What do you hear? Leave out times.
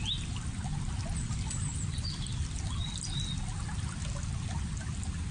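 Water trickling and flowing steadily.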